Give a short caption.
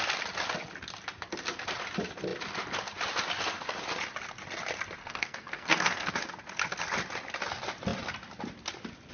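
Puppies nosing and pawing at a metal muffin tin and toys, giving a dense run of small clicks, clatters and crinkling with no let-up.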